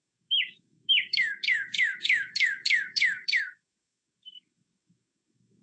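A songbird singing: two short high notes, then a quick run of about eight notes that each sweep downward in pitch, about three a second, followed by one faint note.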